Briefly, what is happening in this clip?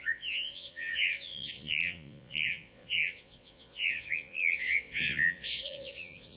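Birds chirping: many short, high calls in quick runs and trills.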